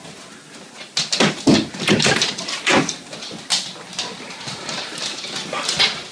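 Dogs moving about on a hardwood floor: a run of sharp clicks and knocks about one and a half to three seconds in, then lighter tapping.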